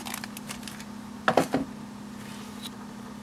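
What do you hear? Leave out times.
Handling noises as eyeglasses are unpacked from a cloth pouch and plastic sleeve.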